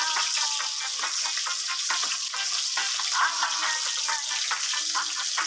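Sliced onions sizzling and crackling in hot oil in a metal wok, stirred with a wooden spoon.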